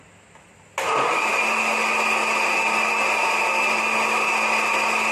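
Small electric blender switched on about half a second in, running steadily at an even pitch as it grinds spices into a fine paste.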